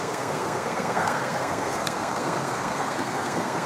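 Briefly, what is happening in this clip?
Shallow creek running, a steady rush of water.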